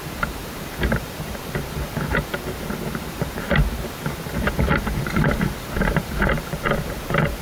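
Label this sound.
footsteps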